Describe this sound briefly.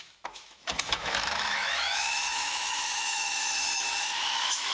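Sliding miter saw (Festool) at work.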